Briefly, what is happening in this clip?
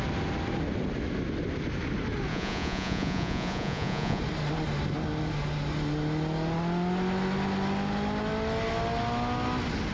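Reliant 750cc OHV four-cylinder engine of a small historic sports racing car at full throttle, heard from the cockpit.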